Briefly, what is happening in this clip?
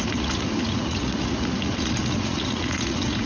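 Dumplings pan-frying in hot oil: steady sizzling with fine crackles and pops.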